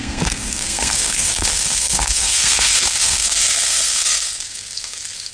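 A crackling hiss with scattered sharp clicks, growing to its loudest about halfway through and dying away over the last second and a half.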